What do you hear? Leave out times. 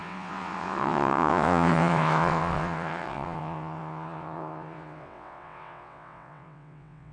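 Porsche 718 Cayman GT4 RS's naturally aspirated 4.0-litre flat-six driving past.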